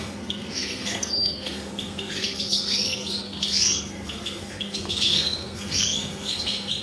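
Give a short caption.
Caged European goldfinches twittering and singing in a fast run of varied chirps, with wings fluttering as they flit between perches.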